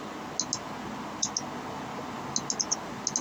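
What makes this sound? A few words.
keyboard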